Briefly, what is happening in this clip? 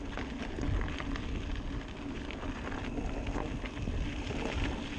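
Mountain bike being ridden along a singletrack trail.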